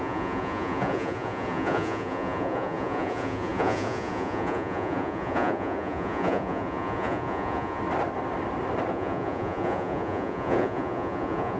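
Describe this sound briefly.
Kintetsu 5200 series electric train with GTO-VVVF traction running at a steady speed.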